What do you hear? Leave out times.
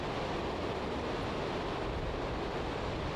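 Ocean surf making a steady, continuous rush, with no separate wave breaks standing out.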